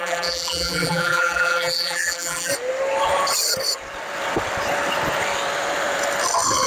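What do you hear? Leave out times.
Angle grinder cutting steel square tubing with a cutting disc: the disc shrieks through the metal in repeated passes over a steady motor whine that dips and recovers with each pass.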